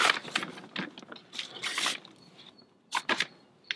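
Hands brushing and patting loose potting compost level in a wooden crate: an irregular rustling and crunching for about two seconds, then a few short, sharp scrapes about three seconds in and again near the end.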